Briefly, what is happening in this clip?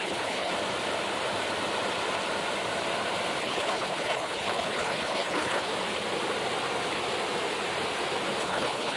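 Shallow stream flowing over rock: a steady rush of running water.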